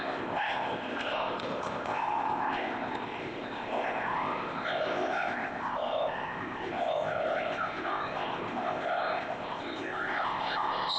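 Several people's voices at once, talking and calling out, echoing in a large gym. There is a short high squeak right at the start and again near the end, and a few light knocks about one to two seconds in.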